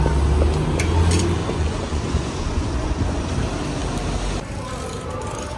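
Street traffic: a motor vehicle passing close by. Its low engine and tyre rumble is loudest in the first two seconds and dies away about four and a half seconds in.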